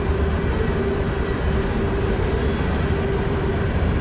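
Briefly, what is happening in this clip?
CSX manifest freight train's covered hopper cars rolling past close by: a steady rumble of steel wheels on the rails, with a steady tone held underneath.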